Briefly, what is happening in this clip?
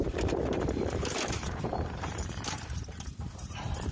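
Wind buffeting the microphone in a low rumble, with scattered clicks and rattles of fishing gear being handled in an aluminum boat.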